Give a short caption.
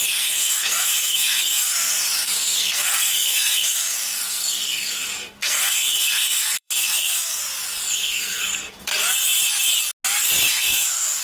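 Handheld circular saw running on a rail jig, its blade cutting across a wood block in repeated shallow passes: a high whine and rasping cut whose pitch keeps dipping and recovering as the blade bites into the wood. The sound breaks off abruptly several times.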